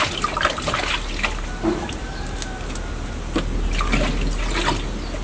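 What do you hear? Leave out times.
Hands washing food in water in a stainless steel basin: irregular splashing and dripping as the pieces are rubbed and swished.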